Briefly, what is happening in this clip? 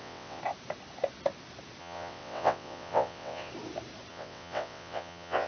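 Irregular clicks and snaps of a small screwdriver prying at the glued plastic case of a gas igniter module, its glued posts resisting.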